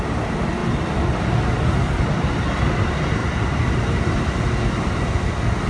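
Amtrak Amfleet passenger coaches rolling past: a steady rush of steel wheels on rail, with a faint high steady tone above it.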